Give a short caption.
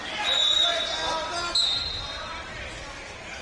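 Wrestling referees' whistles.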